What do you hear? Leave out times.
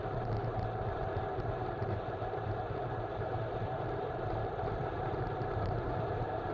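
Steady wind rush over the camera microphone, with tyre noise on asphalt, while riding a road bicycle.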